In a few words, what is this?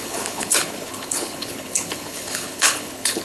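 tapping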